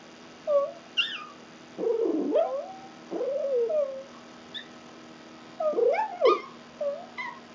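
Two Chihuahuas howling, a string of short wavering howls and squeaky yips, each rising and falling in pitch, with the longest calls near the middle and again near the end.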